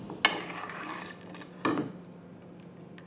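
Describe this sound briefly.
Kitchenware clattering.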